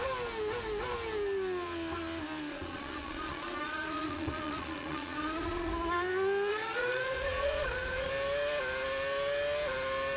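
Ferrari F138 Formula One car's 2.4-litre V8 heard from the onboard camera, braking hard for a slow corner. It drops down through the gears with a throttle blip on each downshift, and the engine note falls in steps to a low steady pitch. It then accelerates hard, the pitch climbing and dropping back sharply at three quick upshifts.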